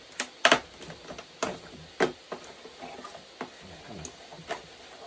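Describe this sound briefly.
Hard plastic gel blaster parts and packaging being handled.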